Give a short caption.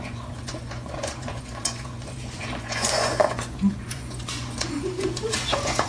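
Pets eating dog food from a bowl.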